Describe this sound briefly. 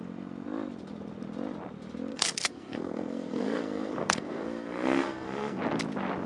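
Dirt bike engine close to the microphone, revving up and easing off again and again as it rides a rough trail, its pitch rising and falling with each swell. Knocks and clatter from the bumpy ground and wind flapping on the microphone run through it.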